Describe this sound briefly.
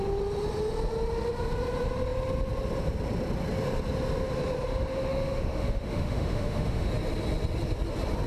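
Electric go-kart motor whining as the kart picks up speed.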